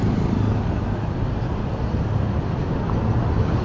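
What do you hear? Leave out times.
City street traffic: a steady hum of cars.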